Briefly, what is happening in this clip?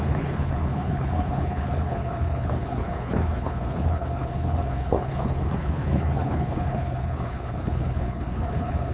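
Suzuki Grand Vitara driving over a gravel road, heard from a microphone on the roof: steady low engine hum and tyre-on-gravel noise, with a few knocks from bumps and stones.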